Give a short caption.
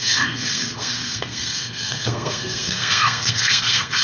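Hand rubbing the back of a sheet of paper laid on a gel printing plate: repeated short, hissing strokes of palm and fingers over the paper, burnishing it to pick up the print.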